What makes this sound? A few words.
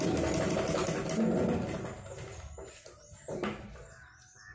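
sewing machine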